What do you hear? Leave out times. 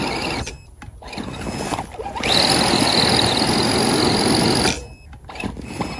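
RC crawler's electric motor and geared drivetrain whining as it drives, dropping out for a moment several times and picking up again.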